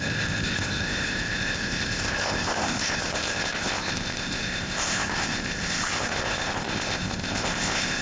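Close-up sounds of embroidered fabric and thread being worked by hand as the jump threads of a machine-embroidered design are picked and cut: a single sharp click about half a second in, then scattered small crackles and clicks, with a fuller rustle of the fabric a little past the middle.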